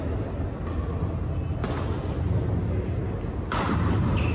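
Badminton racket striking a shuttlecock with a sharp crack that rings in the hall, a little under three and a half seconds in, followed quickly by short high squeaks of shoes on the court mat. A steady murmur of voices in the hall runs underneath.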